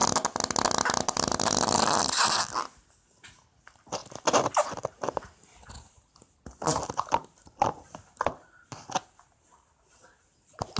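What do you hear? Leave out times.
Blue slime being squeezed and pressed by hand, giving irregular sticky crackles and pops in short clusters.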